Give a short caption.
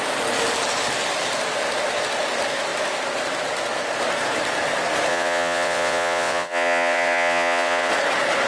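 O-gauge model diesel locomotive running on three-rail track, a steady busy rattle of wheels clicking over the track with the motor's hum.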